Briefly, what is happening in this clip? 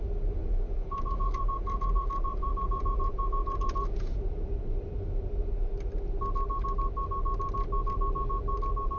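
Tesla Model X warning chime beeping in three runs of quick, even beeps over steady road rumble inside the cabin. It is the alert that corrective steering is being applied to keep the car in its lane.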